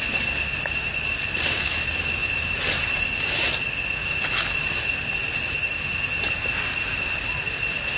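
Steady high-pitched insect drone, with a few faint brief rustles.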